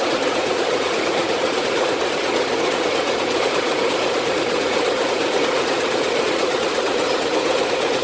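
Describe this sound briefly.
Tajima multi-needle commercial embroidery machine running steadily, its needle stitching through the fabric of a backpack, with an even mechanical hum.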